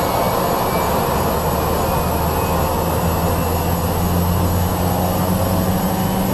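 Cessna 208B Grand Caravan's PT6A turboprop engine and propeller heard from inside the cockpit, with power coming up for the takeoff roll. It is a steady drone whose low hum grows stronger about halfway through.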